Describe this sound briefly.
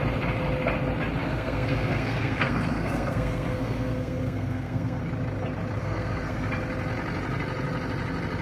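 Diesel engines of a Mitsubishi Fuso Canter dump truck and an excavator idling steadily: a low, even throb with a faint steady whine and a few light knocks.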